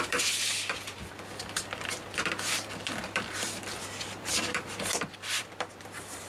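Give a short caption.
Bone folder rubbing and scraping along the folded edges of a chipboard book cover in repeated strokes, with sharp clicks and taps from the tool and hands in between.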